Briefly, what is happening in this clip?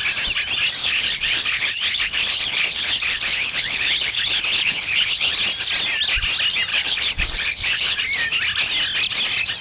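Bird-lure recording of many small songbirds chirping and twittering at once, a dense, noisy chorus of overlapping high calls.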